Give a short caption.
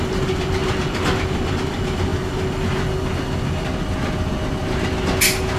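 Steady low rumble of a ferry under way heard from inside its passenger decks.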